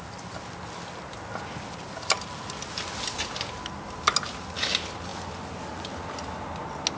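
A few sharp metallic clicks and a short scrape from a screwdriver and pick working at the CAT C15's front crankshaft seal to pry it out, over a steady low hum.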